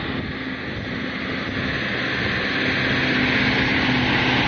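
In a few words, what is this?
ship engine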